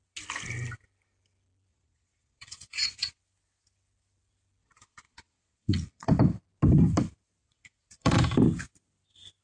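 Kayak paddle knocking against a plastic kayak hull and splashing in the water, in a few irregular bursts, the strongest and deepest in a cluster over the second half.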